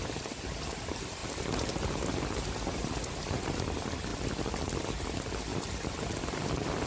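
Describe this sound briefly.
Heavy summer downpour on a paved street: a dense, steady hiss of rain splashing on wet pavement and puddles.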